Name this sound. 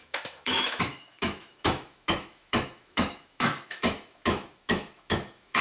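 hatchet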